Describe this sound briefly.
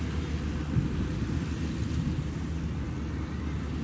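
Zoomlion FH100E rice combine harvester running steadily as it cuts rice, a constant low engine drone.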